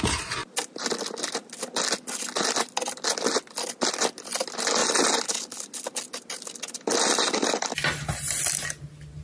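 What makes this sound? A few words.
baking paper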